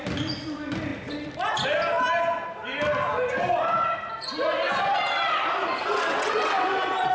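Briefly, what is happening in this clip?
A basketball being dribbled and bouncing on a hardwood gym floor.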